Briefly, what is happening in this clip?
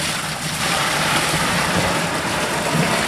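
Hot sparge water poured from a stainless steel brew kettle into a plastic cooler.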